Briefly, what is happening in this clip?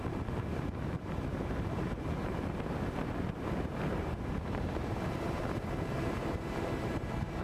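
Skywalker FPV model plane in flight, heard through its onboard camera: a steady rush of wind noise over the microphone with the faint whine of its electric motor and propeller, the whine shifting in pitch a few times as the throttle changes.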